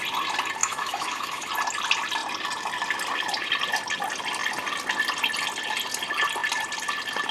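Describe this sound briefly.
A thin stream of fluid draining from under a Saab 9-5's engine and trickling into a plastic bucket, a steady splashing with small drips through it.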